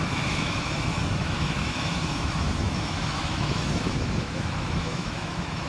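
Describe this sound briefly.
Jet airliner engine noise: an Airbus A320-200's twin jet engines running steadily at high power as it moves off along the runway.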